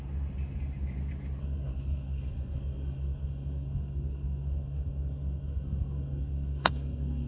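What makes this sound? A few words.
golf club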